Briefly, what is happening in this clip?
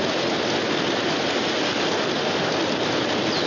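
Steady rushing road noise of a bicycle riding along: tyres rolling on pavement and wind over the handlebar-mounted microphone.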